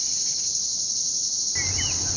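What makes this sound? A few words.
insects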